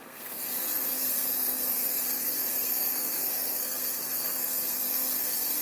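Bobcat S510 skid steer running with its auxiliary hydraulics driving a Skid-Lift basket: a steady, loud hydraulic hiss with a low hum comes on a moment in as the basket moves, over the running engine.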